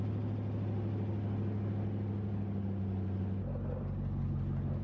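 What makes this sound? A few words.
car engine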